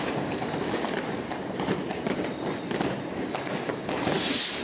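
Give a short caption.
Many fireworks and firecrackers going off at once in a continuous din of bangs and crackling.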